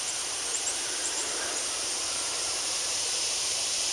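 Steady high-pitched outdoor hiss that slowly grows louder toward the end, with a few faint short chirps in the first second or so.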